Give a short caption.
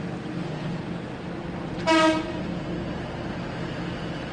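Heavy diesel mining machinery running with a steady drone as a hydraulic mining shovel loads a Caterpillar haul truck.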